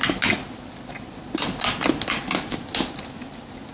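Fluffy slime being poked and pressed with fingers, its trapped air making quick crackly pops and clicks in two bursts with a quiet gap of about a second between them.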